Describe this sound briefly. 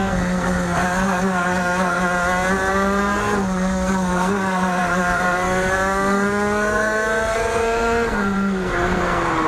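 TaG Restricted kart's 125cc two-stroke engine running hard through a lap. The pitch drops several times as it comes off the throttle for corners and climbs again as it accelerates out.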